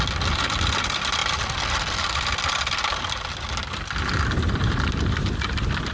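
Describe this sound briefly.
Wind buffeting the microphone with an uneven low rumble, over a steady hiss.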